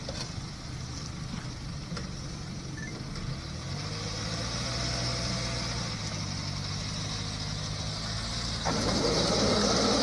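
Hyundai Tucson SUV engine running as it tries to climb a dirt incline off a roller ramp; the engine note rises about three and a half seconds in. Near the end a louder rushing noise builds.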